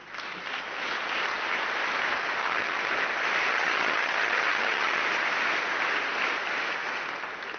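Audience applauding. The clapping rises quickly just after the start, holds steady for several seconds and eases slightly near the end.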